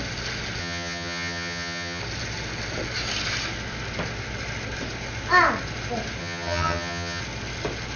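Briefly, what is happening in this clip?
A battery-powered Thomas Trackmaster toy engine running along plastic track, a steady whir through the whole stretch.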